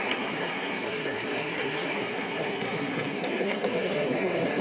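Tokyo Metro Namboku Line subway train running through the tunnel, heard from inside the car: a steady rolling rumble with a faint whine. A few short, faint high clicks come about three seconds in.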